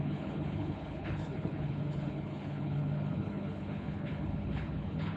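Gusting storm wind with a steady low hum running underneath it.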